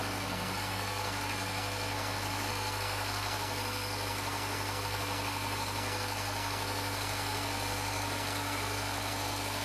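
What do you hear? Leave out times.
Diesel injection-pump test bench driving an inline Bosch-type injection pump: a steady mechanical hum with several steady tones and a hiss.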